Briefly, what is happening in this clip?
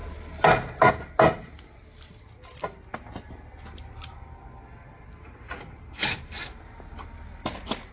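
Hammer striking wooden 2x4 framing.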